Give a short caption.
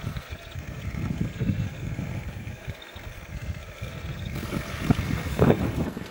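Engine of an open game-drive Land Rover running as it drives through bush.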